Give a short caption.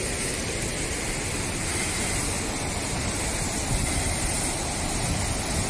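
Steady outdoor rushing noise, with wind buffeting the microphone as an uneven low rumble.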